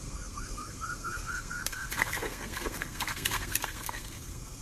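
A hooked fish thrashing and splashing at the water's surface on a bamboo pole line, a burst of splashes lasting about two seconds. It is preceded by a quick run of small high chirps.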